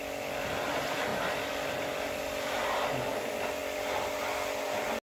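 A steady background drone like a running motor, with a few spoken words at the very start; the sound drops out completely for a moment near the end.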